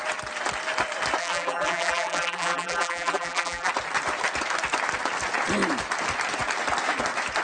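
Applause: a room of people clapping steadily.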